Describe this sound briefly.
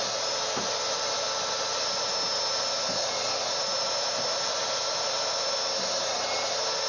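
Electric miter saw running loud and steady at full speed with a high whine.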